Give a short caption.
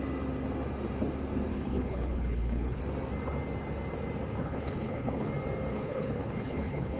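Komatsu D31EX crawler dozer's diesel engine running steadily as it works.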